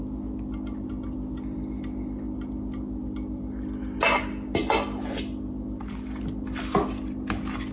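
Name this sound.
dishes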